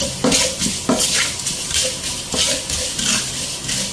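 A utensil scraping and clicking against a wok while stirring fennel and nigella (onion) seeds in hot mustard oil, about two or three strokes a second, over a light sizzle.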